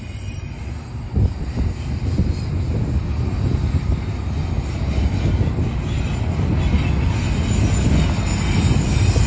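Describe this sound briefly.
Double-stack intermodal freight train rolling past close by: a steady rumble and clatter of steel wheels on rail.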